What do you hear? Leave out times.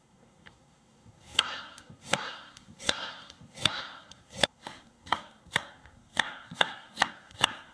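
Kitchen knife chopping carrot on a wooden cutting board.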